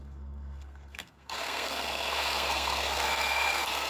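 Hyper Tough 20-volt cordless hedge trimmer switched on about one and a half seconds in after a single click, its reciprocating blades then running steadily.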